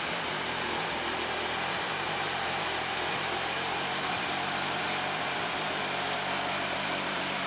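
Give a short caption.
Engine-driven bandsaw mill running at full throttle, its blade cutting through a log with a loud, steady noise.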